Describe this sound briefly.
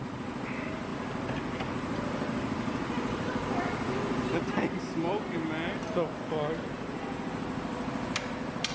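A hammer strikes a steel bar driven into an Infiniti G35 catalytic converter held in a vise, to break up and knock out the catalyst core.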